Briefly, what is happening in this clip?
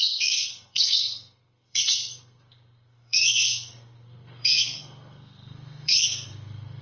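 Lovebird giving its chattering 'ngekek' call.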